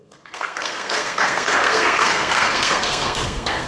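An audience clapping. It starts about half a second in, swells and tails off near the end.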